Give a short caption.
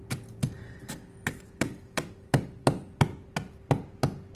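Hammer repeatedly striking charred bones in a bed of wood ash, crushing them to powder.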